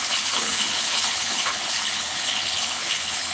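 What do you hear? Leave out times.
Tomato pieces frying in hot oil in a steel kadhai, a steady sizzle, with a few light scrapes of a wooden spatula against the pan.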